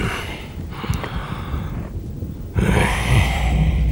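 A man's soft, breathy exhalations, two long breaths as he strains to reach up from a ladder. A low steady hum comes in about two and a half seconds in and grows louder.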